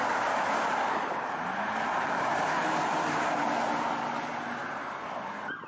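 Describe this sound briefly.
Loud rushing road noise with an engine note rising a few times.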